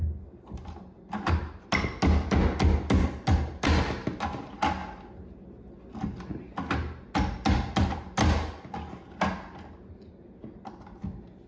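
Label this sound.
French fry cutter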